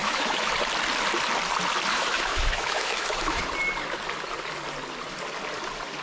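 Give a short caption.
Creek water flowing, a steady even rush.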